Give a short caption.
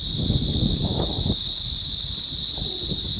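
Steady insect chorus.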